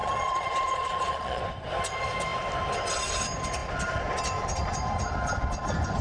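Steel rail wheels rolling on track: a steady squealing tone over a low rumble, with frequent sharp clicks.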